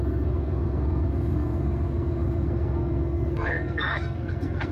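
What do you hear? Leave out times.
Diesel locomotives of a stopped Amtrak passenger train idling: a steady low rumble with a constant hum.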